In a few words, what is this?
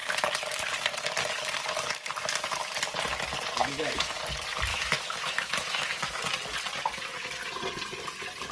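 frying food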